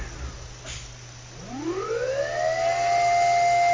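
A low rumble with a few thuds in the first second, then a tone that rises smoothly over about a second and a half and holds steady at a high pitch, like a siren winding up.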